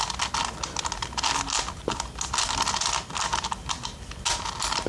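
A new plastic 5x5 puzzle cube being turned by hand: rapid, irregular clicking and clacking as its layers turn, with one sharper clack about four and a half seconds in.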